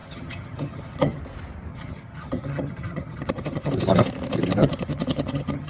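A hand ratchet clicking in quick runs as it turns the centre bolt of a bolt-type flywheel puller on a small engine's flywheel, with a few scattered metal knocks from the tool.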